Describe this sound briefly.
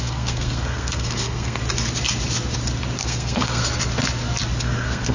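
Origami paper being folded and creased by hand: faint, scattered crinkles and clicks of the paper, over a low steady hum.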